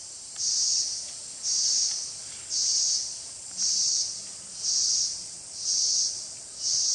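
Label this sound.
insect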